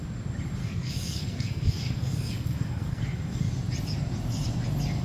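Birds chirping in short, scattered calls over a steady low outdoor rumble.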